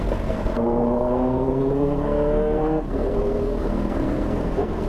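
Motorcycle engine running at road speed, its pitch rising steadily for about two seconds from about a second in, then dropping back and holding lower, over a steady low rumble of wind and road noise.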